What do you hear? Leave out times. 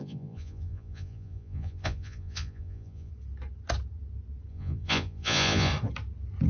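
Scattered light clicks and taps of a precision screwdriver and gloved hands handling the plastic body of a Nikon D90 DSLR as it is taken apart.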